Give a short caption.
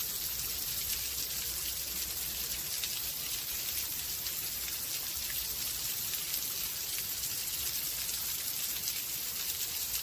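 Steady rain falling, a dense, even hiss of countless small drop impacts, with a low rumble underneath.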